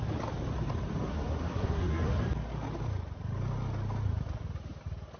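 Motor scooter engine running on the move, a steady low rumble with road noise that eases off near the end.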